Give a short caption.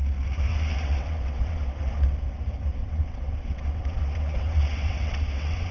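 A car driving on a rain-soaked road, heard from inside the cabin: a steady low rumble of engine and road noise under the hiss of tyres on wet tarmac and rain.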